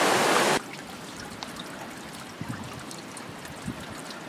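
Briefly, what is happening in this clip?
Rapids of a mountain stream rushing over rocks, a steady loud wash of water.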